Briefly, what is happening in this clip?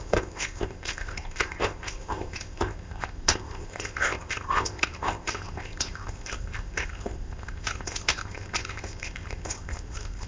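A person chewing and biting spicy braised beef feet, with wet, sticky mouth clicks and bits of crunching coming thick and irregular throughout.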